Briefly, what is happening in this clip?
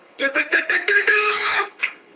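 A high human voice making wordless squeals and cries.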